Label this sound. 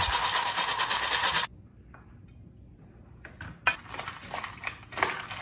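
running water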